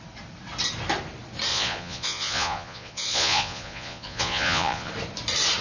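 A metal ladle scraping and tossing raw peanuts around a large metal wok, with the nuts rattling against the pan. There are about six separate strokes, starting about a second in, each scrape falling in pitch.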